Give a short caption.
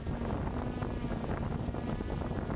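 DJI F550 hexacopter's electric motors and propellers whining, heard from the camera on the airframe under heavy wind buffeting.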